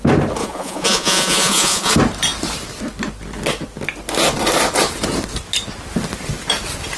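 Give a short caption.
Cardboard shipping box being cut open with a utility knife through its packing tape and cardboard.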